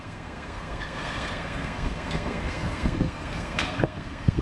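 Heavy construction machinery running with a steady low rumble, the Liebherr 924 long-reach excavator working its boom and bucket. A faint high metallic squeal runs through the middle, and there is a sharp metal clank about four seconds in.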